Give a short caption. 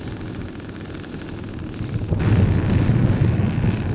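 Petrol engines of a large-scale model Handley Page HP42, four Zenoah 22cc two-strokes turning its propellers, running as the model lands and taxis.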